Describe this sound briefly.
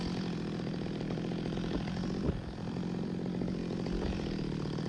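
Two-stroke chainsaw cutting pine, running at a steady pitch through a long cut.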